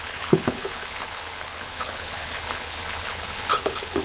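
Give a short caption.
Chicken breast pieces sizzling in oil in a nonstick wok, a steady hiss.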